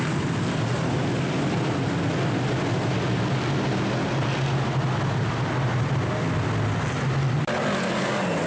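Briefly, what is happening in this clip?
Engines of dirt modified race cars running at racing speed as a pack, loud and continuous, with abrupt shifts in the sound a few times where the footage is cut together.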